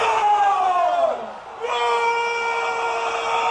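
A football commentator's long, drawn-out shout as a free kick is taken: one call that rises and falls in pitch, a brief break a little after a second and a half, then a second note held high and steady.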